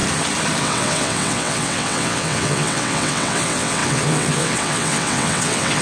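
Genjer and chili stir-fry sizzling steadily in a wok, with a few faint crackles.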